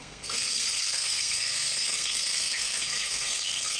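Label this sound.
frying onion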